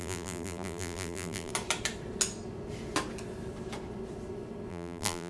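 Metal spoon clicking against a small metal bowl while stirring a thick, lumpy honey face-mask mixture: a few light, irregular clicks, several bunched about one and a half to two and a half seconds in and one more near the end, over a steady low hum.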